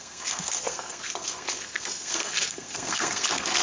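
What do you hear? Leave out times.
Irregular crunching and rustling as a horse noses at cardboard boxes and chews treat pellets out of them.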